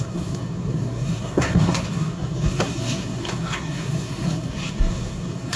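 Hunter R52 ceiling fan running at its factory medium speed with a steady low hum. A sharp knock comes about one and a half seconds in, with a few lighter clicks and a soft thump later.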